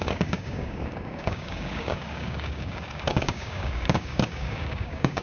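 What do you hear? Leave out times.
Aerial firework shells bursting in quick succession: many sharp bangs and crackles over a continuous low rumble.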